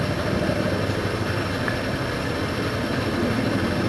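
Helicopter flying overhead: a steady drone of its rotor and engine.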